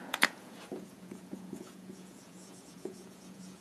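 Marker pen writing on a whiteboard: faint, short scratchy strokes, with two sharp clicks about half a second in and a faint steady hum underneath.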